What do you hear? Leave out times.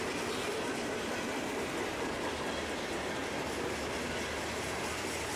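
Freight cars of a long mixed train (covered hoppers and boxcars) rolling past at close range: steady, loud wheel-on-rail noise.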